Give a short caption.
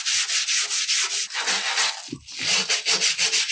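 Hand wire brush scrubbing rapidly back and forth over the degreaser-soaked painted steel edge of an old toolbox, scraping off packed grease.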